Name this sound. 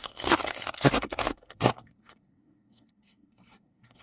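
card pack wrapper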